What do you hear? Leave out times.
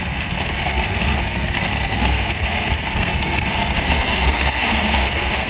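Motorcycle cruising at road speed: a steady rush of wind over the microphone with the engine's low drone underneath, unchanging throughout.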